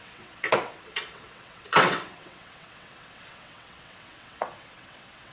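Dough frying in a pan of oil with a faint steady sizzle, broken by a few sharp clatters of kitchenware about a second and a half and two seconds in, the last the loudest. Near the end, a single light tap of a wooden spatula against the pan.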